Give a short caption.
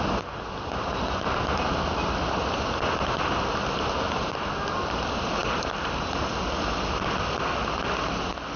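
Heavy rain falling: a steady hiss of the downpour with frequent, irregular sharp ticks of single drops striking.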